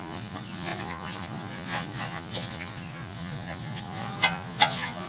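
Water splashing and dripping in a metal basin as a large squid is rubbed and lifted by hand, with several short sharp splashes, the loudest pair near the end, over a steady low background hum.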